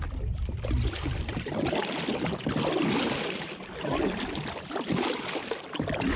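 Double-bladed kayak paddle dipping and pulling through calm lake water, with splashes and drips off the blades at each stroke.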